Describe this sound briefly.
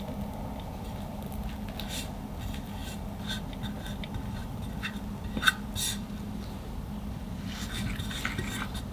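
Metal offset spatula spreading and smoothing whipped chocolate cream on a sponge cake layer: scattered light clicks and scrapes.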